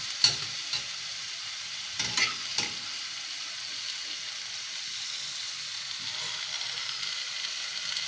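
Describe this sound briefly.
Hot oil sizzling steadily around a stuffed dough parcel frying in a kadai.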